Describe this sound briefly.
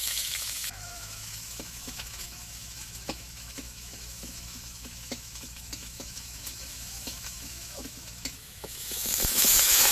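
Puishak (Malabar spinach) frying in hot oil in an iron karahi, with a metal spatula stirring.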